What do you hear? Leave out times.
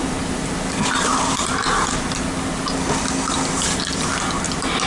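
Crunching and clicking of candy being chewed close to the microphone.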